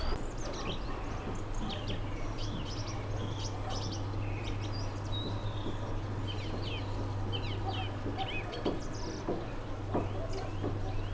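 Small songbirds chirping, many short high chirps one after another, over a steady low hum.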